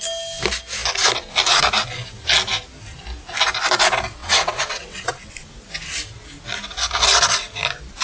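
Pen scratching on paper as someone writes by hand, in a run of short, irregular strokes.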